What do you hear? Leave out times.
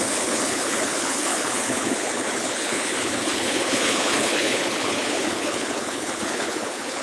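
Ocean surf breaking and washing over a rocky reef shelf: a continuous rushing wash with louder crashes of incoming waves now and then.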